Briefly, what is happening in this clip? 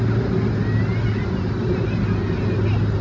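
Steady low rumble of outdoor background noise.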